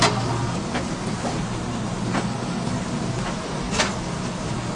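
A metal spoon clinking and scraping against a stainless steel food pan a few times as sauce is scooped and spread, over a steady low background hum.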